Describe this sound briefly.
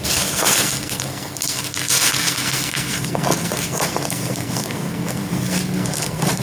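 Plastic bubble wrap and a thin paper sleeve around a keyboard crinkling and rustling as they are handled and unwrapped.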